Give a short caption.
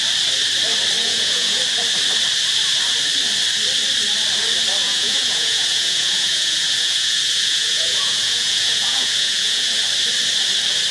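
A dense chorus of insects droning steadily at a high pitch, without a break.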